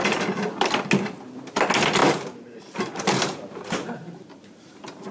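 Foosball table in fast play: sharp plastic clacks and knocks of the ball being struck by the figures and rattling against the table, with rods jolting. They come in quick bursts, thinning out near the end.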